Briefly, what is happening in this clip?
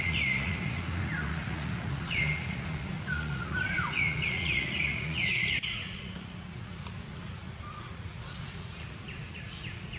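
Outdoor ambience of small birds calling, with repeated short falling chirps coming in quick clusters throughout.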